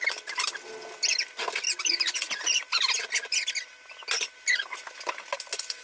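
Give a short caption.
Children slurping instant cup noodles, in quick squeaky sucking bursts, with chopsticks and spoons clicking against the bowls and cups.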